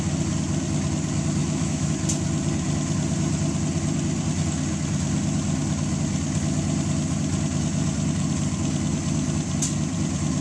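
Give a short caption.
Fuel-injected 320 cubic-inch Buick straight-eight engine idling steadily, with a few light clicks over it.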